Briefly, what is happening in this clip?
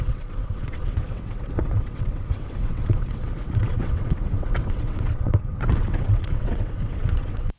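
Mountain bike ridden fast down a leaf-covered dirt trail, heard from a camera on the rider: wind buffeting the microphone over tyre noise and a steady clatter of knocks and rattles from the bike over bumps.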